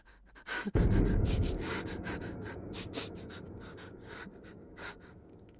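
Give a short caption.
A person's heavy, frightened panting breaths, with scattered small clicks.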